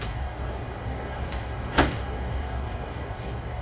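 Steady low kitchen hum with a few faint clicks, and one sharp click about two seconds in.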